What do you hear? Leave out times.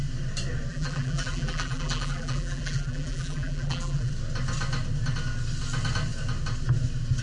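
Light clicks and scrapes of a chef's knife and spatula working on a teppanyaki iron griddle, over a steady low hum.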